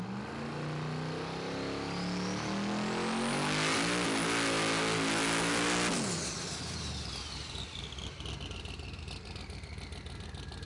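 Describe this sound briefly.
Drag racing engine at full throttle.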